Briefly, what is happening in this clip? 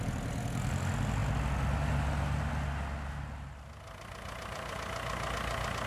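Vintage military jeep's engine running as it drives off across sand.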